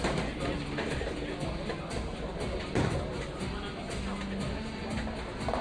sa, 14.06.2008, 17:50, bowlingcenter am alex, schlagermusik, kugeln und kegel